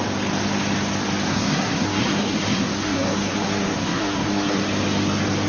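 Steady hum and water rush of aquarium pumps and filtration, with an even hiss.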